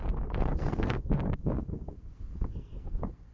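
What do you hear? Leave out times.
Wind buffeting the microphone on the open top deck of a moving tour bus, gusting irregularly over a low road and engine rumble.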